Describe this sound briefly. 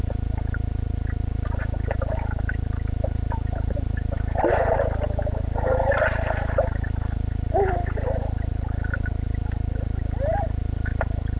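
Underwater sound in a swimming pool.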